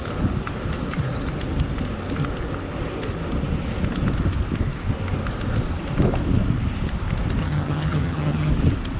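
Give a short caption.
Wind buffeting the microphone in uneven gusts while riding along, a dense low rush with no clear engine note.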